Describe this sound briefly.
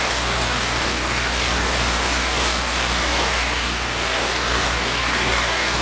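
Steady rain falling, with a steady low hum underneath.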